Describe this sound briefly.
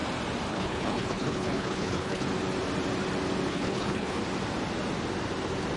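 Rushing water of the Iguaçu River's rapids and falls: an even, unbroken rush at a steady level.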